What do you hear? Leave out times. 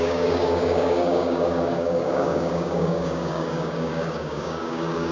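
Several speedway bikes racing around the track, their 500 cc single-cylinder methanol engines rising and falling in pitch as they accelerate down the straights and ease into the bends.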